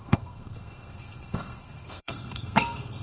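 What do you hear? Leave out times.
Aluminium steamer pot and lid knocking together: a few sharp metal clinks.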